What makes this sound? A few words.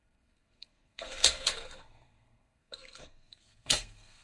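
sewing machine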